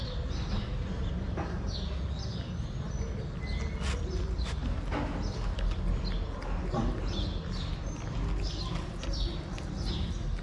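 Cat chewing and crunching dry kibble close by, in quick repeated crunches about two or three a second, over a low steady rumble.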